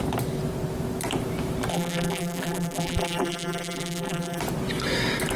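Irregular, scattered clicks of computer keys and a mouse being operated at a desk, over a faint steady hum.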